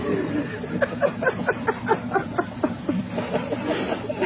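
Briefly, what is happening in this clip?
A person laughing in a quick run of short bursts, over the steady low hum of a car.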